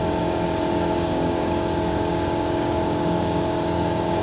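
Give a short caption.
An engine idling steadily, with an even, fast firing pulse under a constant hum of several steady tones.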